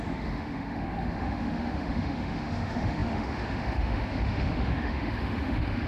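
Steady, uneven low outdoor rumble with no distinct events.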